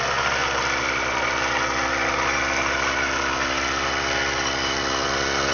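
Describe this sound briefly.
Miniature toy steam engine with a glass bulb boiler and flywheels, running fast as a steady hum that wavers gently in pitch.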